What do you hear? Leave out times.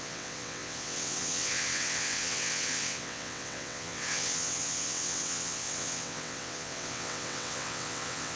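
Weinig Conturex CNC woodworking machining centre running with a steady hum.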